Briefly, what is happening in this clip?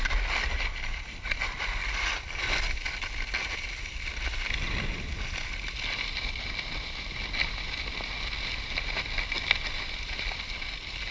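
Skis sliding and scraping over packed snow, with wind rumbling on the microphone.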